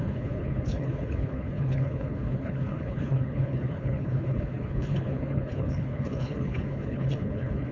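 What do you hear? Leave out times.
Eating by hand: chewing, with small wet clicks and smacks of lips and fingers picking at chicken rendang and rice on a plate, over a steady low hum.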